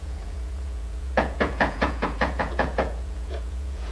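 Rapid knocking on a door: a quick run of about eight knocks starting about one and a half seconds in, then one lighter knock, over a steady low hum.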